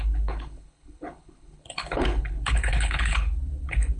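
Typing on a computer keyboard: a few scattered keystrokes, a near-quiet gap about a second in, then quick runs of keystrokes from about two seconds in.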